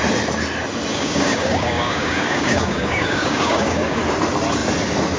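Double-stack intermodal container train rolling past, its well cars' steel wheels clattering steadily over the rails, with faint wheel squeals now and then.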